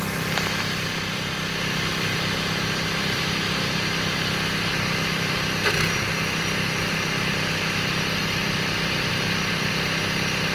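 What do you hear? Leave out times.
A machine engine running at a steady speed, a constant low drone.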